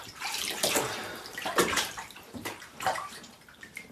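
Shallow bathwater splashing and sloshing in a bathtub as hands wash small puppies standing in it, in a few irregular splashes.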